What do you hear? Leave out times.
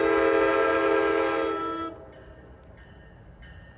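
NJ Transit commuter train rumbling along the rails.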